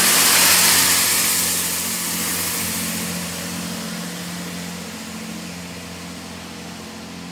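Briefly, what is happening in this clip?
Diesel multiple unit pulling away.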